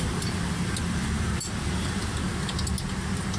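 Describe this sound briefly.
Scattered sharp metallic clicks and clinks of hand tools working on engine bolts, coming in irregular clusters over a steady low hum.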